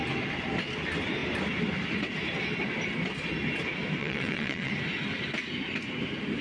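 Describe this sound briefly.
A diesel passenger train of Class 810 railcars and trailer cars rolling slowly past close by, its wheels clicking over the rail joints and its engines running.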